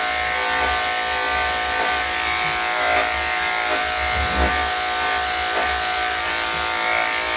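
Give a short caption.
Electric dog grooming clippers with a #5 blade running steadily with a constant buzzing hum, clipping a Yorkshire Terrier's coat.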